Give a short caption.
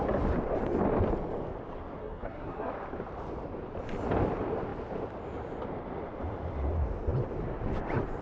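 Water rushing past a Tornado racing catamaran's hulls, with wind on the microphone, as the boat jibes.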